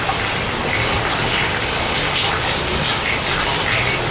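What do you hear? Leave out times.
Rain falling steadily, with close drops and drips landing irregularly over the even hiss of the downpour.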